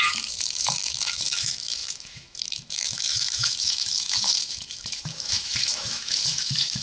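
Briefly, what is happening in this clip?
Water poured in a stream into a stainless steel bowl of uncooked rice while a hand swishes and rubs the grains to wash them.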